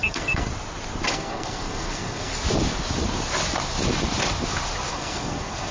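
Nissan E52 Elgrand's power sliding door opening: two short high beeps about half a second in, then the door motor running steadily, with a few sharp clicks.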